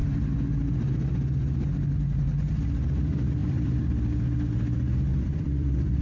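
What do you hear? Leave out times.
Motorcycle engine running at low speed while being ridden, a steady low exhaust note whose pitch rises and falls a few times with the throttle.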